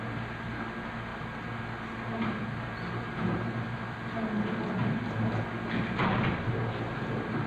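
Room noise with a steady low hum, and a single knock about six seconds in.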